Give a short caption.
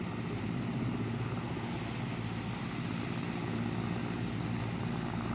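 Mil Mi-17 military helicopter running with its twin turboshaft engines and main rotor turning: a steady, heavy rotor and turbine noise.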